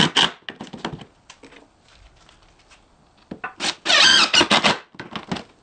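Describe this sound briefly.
Power drill driving screws into a plywood platform.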